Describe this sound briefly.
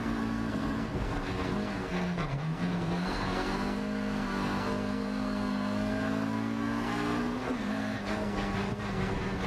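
Toyota MR2 AW11 rallycross car's engine heard from inside the cabin, running hard on track.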